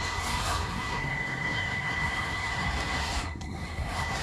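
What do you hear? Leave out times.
Traxxas TRX4M mini RC crawler's small electric motor and geared drivetrain running steadily as it crawls over wet rocks.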